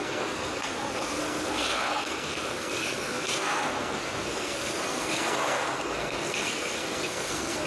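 Hands stirring and tossing a large batch of dry, crunchy namkeen mixture (sev, boondi, peanuts and fried poha) in a metal basin: a continuous rustling rattle of the pieces that swells about every two seconds.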